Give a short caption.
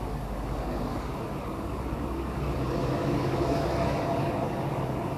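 A road vehicle driving past.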